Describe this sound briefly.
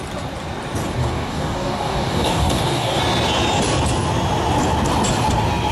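A tram passing close by.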